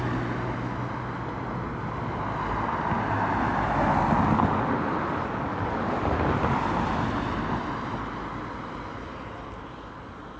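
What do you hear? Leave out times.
Road traffic: several cars passing close by one after another, each one swelling up and fading away.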